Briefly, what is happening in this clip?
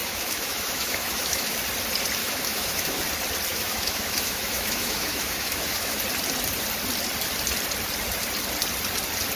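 Steady heavy rain falling on a wet concrete path and grass, an even hiss with a few louder drops.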